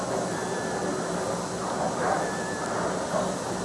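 Bowling alley room noise: a steady low rumble and hum with a faint murmur from the crowd, and no pin crash or sharp impact.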